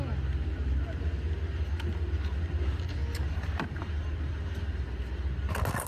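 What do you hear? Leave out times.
Off-road vehicle running with a steady low engine rumble while it crawls the trail.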